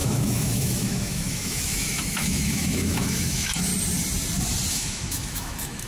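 Steady machinery hum with a high hiss, broken by several sharp metal clicks from the cutter tooling of a nail-clipper-making machine as it is adjusted by hand, with a quick run of clicks near the end.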